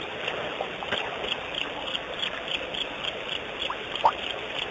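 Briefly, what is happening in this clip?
Night chorus of frogs and insects.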